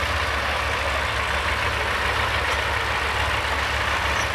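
Diesel engine of a street semi truck idling steadily, a constant low hum, while the truck sits hooked to the pulling sled before its pull.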